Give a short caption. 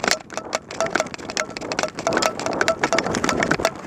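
A dog-mounted camera rubbing and jolting as a hunting dog runs through forest undergrowth: dense, irregular rustling and crackling of twigs and vegetation against the camera, with paw falls.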